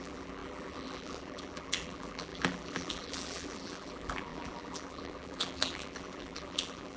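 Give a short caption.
Eating by hand: chewing and biting into chicken curry and rice.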